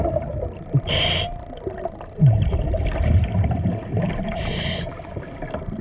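Scuba diver's regulator breathing underwater: two hissing inhalations about three and a half seconds apart, with a low rumble of exhaled bubbles between them and a steady hum underneath.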